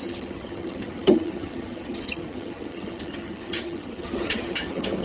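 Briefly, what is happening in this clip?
Soaked basmati rice being tipped into a pot of boiling spiced water: splashing and bubbling.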